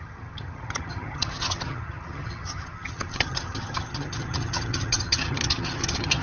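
Plastic candy-kit tray handled close up: the clear plastic lid folded back, powder poured from a foil sachet, then a small plastic spoon stirring and scraping in the plastic compartment, a quick run of small clicks and scrapes that stops abruptly near the end.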